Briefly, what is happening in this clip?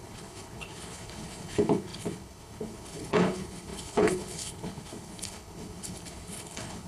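Silicone spatula stirring crumbly cookie dough in a white mixing bowl: soft scraping and squishing, with a few sharp knocks of the spatula against the bowl.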